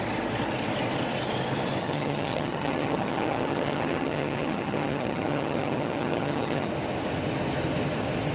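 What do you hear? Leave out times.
Moving train heard from an open coach window: the steady run of a Class 47 diesel locomotive's Sulzer engine hauling the coaches, with wheel-on-rail noise and rushing air.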